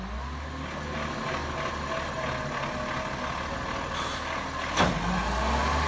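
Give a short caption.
ACCO side-loading garbage truck working the kerb: its engine running and revving up and down several times to drive the hydraulic lifting arm, with a few sharp bangs and knocks as bins are lifted, emptied and set down, and the hiss of air brakes.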